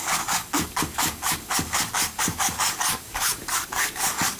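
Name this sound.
paintbrush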